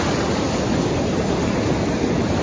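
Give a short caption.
Shallow surf washing over the sand at the water's edge, a steady rush of breaking foam.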